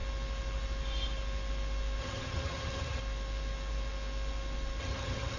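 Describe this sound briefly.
Steady electrical mains hum in the recording, with a few very faint clicks.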